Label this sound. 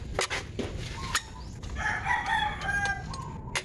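rooster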